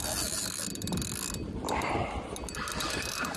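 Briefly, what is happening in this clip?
Penn spinning reel's drag clicking rapidly in several bursts as a big fish pulls line off against it.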